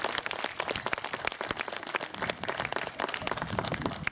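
Audience applauding, many hands clapping irregularly and densely.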